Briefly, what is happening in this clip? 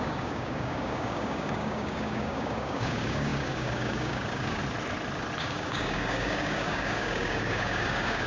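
Steady outdoor wash of splashing fountain water mixed with road traffic running underneath.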